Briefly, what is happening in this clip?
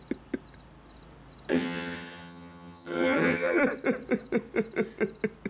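A man sobbing.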